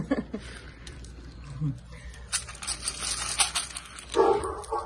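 A puppy eating dry kibble from a stainless steel bowl: a run of quick clicks and rattles of kibble against the metal, busiest about halfway through, as she scoops it up and swallows it without chewing, her broken jaw having healed fused.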